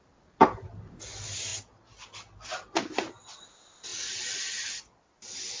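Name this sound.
paint sprayer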